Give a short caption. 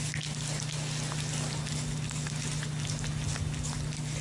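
A young deer licking and nibbling a cat's fur: a run of soft wet clicks and smacks from its tongue and lips.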